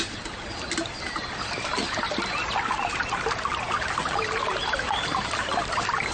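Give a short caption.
Shallow stream trickling and babbling over stones, a steady wash of small splashes.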